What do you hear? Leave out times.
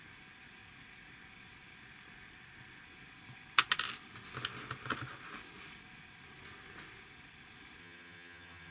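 Small plastic kit parts clicking as they are handled and pushed together by hand.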